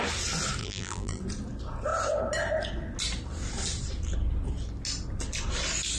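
People gnawing and chewing braised beef bones, with scattered clicks and taps of chopsticks against bowls. A short whine-like sound comes about one and a half seconds in.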